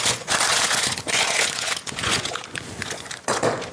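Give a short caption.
Baking paper being crumpled and pressed into a springform cake tin to line it: a run of irregular paper crinkling and crackling with a few sharper crackles.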